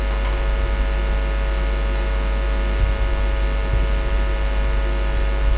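Steady electrical mains hum and buzz in the microphone recording, made of many steady tones held unchanged throughout.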